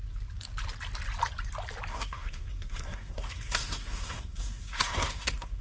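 Shallow ditch water sloshing and splashing in irregular strokes, stirred by someone wading and groping through it.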